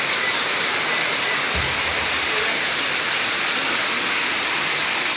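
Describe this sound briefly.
Steady rushing hiss of fast-flowing brown floodwater.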